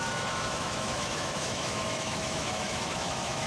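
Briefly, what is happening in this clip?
Tubular wind chimes ringing, several tones sounding and fading, stirred by hurricane winds over the steady hiss of heavy rain.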